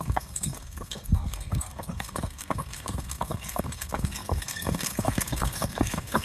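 Hoofbeats of a team of three draft horses hitched abreast, clip-clopping on a paved road and growing steadily louder as the team comes closer, with faint jingling of harness hardware.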